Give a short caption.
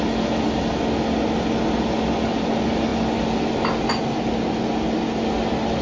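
Tilapia curry simmering in a frying pan on a gas stove, under a steady hum and hiss.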